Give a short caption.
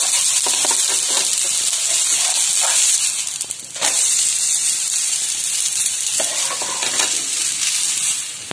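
Oil sizzling under a gram-flour tomato omelette on a hot iron tawa, with a metal spatula scraping against the pan as the omelette is lifted.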